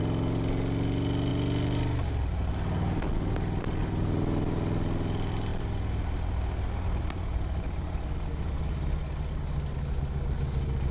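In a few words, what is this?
motorcycle engine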